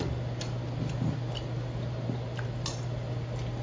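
A few light clicks of metal chopsticks against a stainless steel bowl during a meal, over a steady low hum.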